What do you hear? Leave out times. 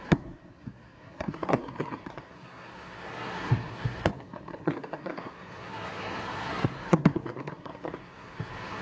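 Aerial fireworks shells going off one after another: sharp bangs at irregular intervals over a dense crackle that swells and fades between them.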